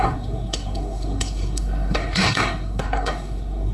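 Two fountain pens being uncapped and handled: a few small clicks and taps of caps coming off and pens knocking together, the loudest just past halfway.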